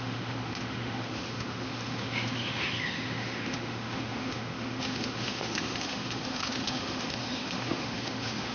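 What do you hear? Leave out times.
Eggs and bread sizzling on the hotplate of a Coleman gas camp stove, a steady frying hiss dotted with small spitting crackles.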